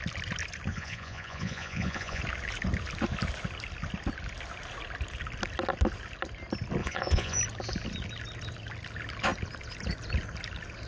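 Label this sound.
outdoor ambience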